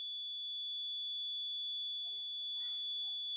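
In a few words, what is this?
buzzer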